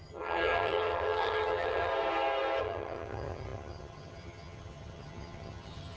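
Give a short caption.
Norfolk Southern freight train passing, led by a GE C40-9W diesel locomotive that sounds its air horn in a series of short and long blasts.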